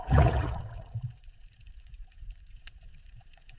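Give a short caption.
Water moving and bubbling over a low rumble.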